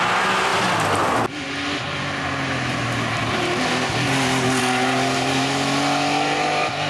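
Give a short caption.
Porsche 911 SC's air-cooled flat-six engine at racing revs, loud and rising and falling in pitch as the car comes through a chicane.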